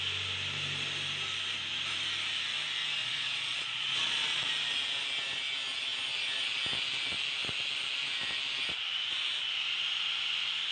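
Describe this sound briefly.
Handheld angle grinder grinding the steel blade of a bolo machete, running as a steady high whine over a low hum.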